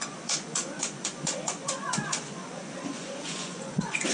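A quick series of about nine light clicks, roughly four a second, from kitchen utensils and dishes being handled on the counter, then a single knock near the end.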